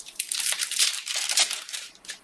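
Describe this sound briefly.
A stack of Panini Prizm basketball cards being flipped through by hand.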